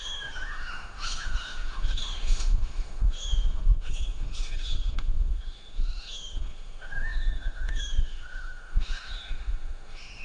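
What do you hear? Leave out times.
Several birds calling and chirping in the bush, many short overlapping calls and trills throughout, over a low rumble.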